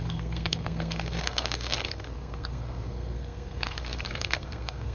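Soft crinkling and crackling as a piece of bread is handled and eaten, in scattered irregular crackles.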